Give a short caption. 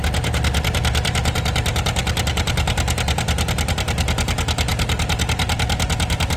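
A farm stock pulling tractor's diesel engine runs loud and steady, with a fast, even firing rattle.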